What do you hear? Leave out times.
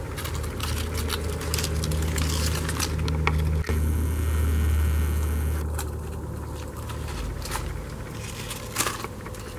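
Shredded corrugated cardboard worm bedding rustling, crinkling and scraping as a hand shifts the pieces aside, in irregular crackles.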